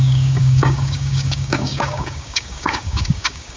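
Tennis balls being struck by rackets and bouncing on a court: short sharp pops about once a second. Under them a low steady hum fades out a little past halfway.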